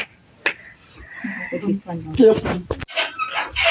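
Two sharp clicks about half a second apart, followed by a brief hiss and a woman's voice saying "yep".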